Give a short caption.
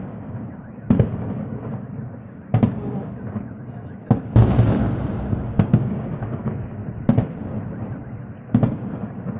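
Aerial fireworks display.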